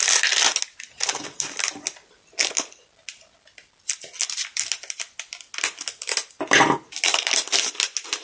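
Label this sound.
booster pack wrapper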